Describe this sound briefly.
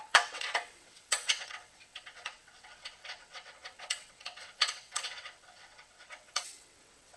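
Scattered light metallic clicks, taps and clinks of homemade steel fixture clamps being set into the holes of a perforated welding table and tightened against the jig rails, a few taps ringing briefly.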